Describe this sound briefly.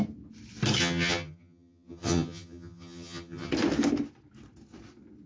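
Packaging and parts of a boxed table saw being handled.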